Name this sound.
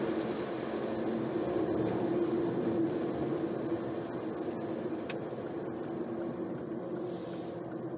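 car engine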